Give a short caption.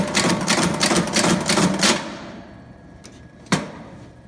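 Bostitch Auto Soler Continental 8 electric shoe nailer driving nails fed from its wire spool into a boot sole.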